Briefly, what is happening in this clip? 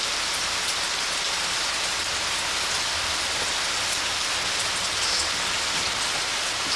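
Steady rain falling on trees and fallen leaves, an even, unbroken hiss.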